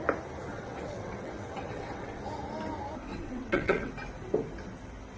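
A few sharp knocks and clinks of a wooden pestle and a metal spoon in a wooden mortar as a mash is pounded and scraped; one knock comes early and the loudest come close together about three and a half seconds in.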